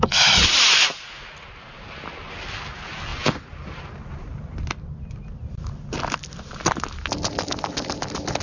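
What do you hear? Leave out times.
Estes A8-3 black-powder model rocket motor igniting and burning as the rocket lifts off: a short loud hiss that fades away, heard again in several further bursts with sharp pops in between.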